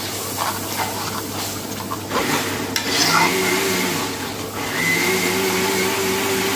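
A long metal ladle stirs and scrapes thick onion gravy in a large metal kadai over a gas flame, with short scrapes against the pan over a steady kitchen hum. About halfway through, a steady humming machine whine with several pitches joins in.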